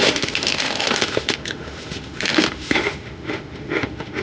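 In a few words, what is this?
snack bag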